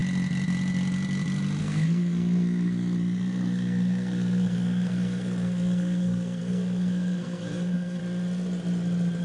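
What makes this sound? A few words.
car engine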